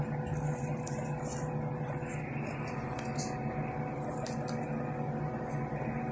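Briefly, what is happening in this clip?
A steady low electrical hum with a few faint tones above it, and faint scattered rustles, as of guinea pigs moving in loose hay.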